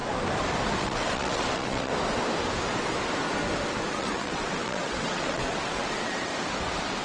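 Ocean surf washing steadily onto the beach, with wind buffeting the microphone. Faint voices come through now and then.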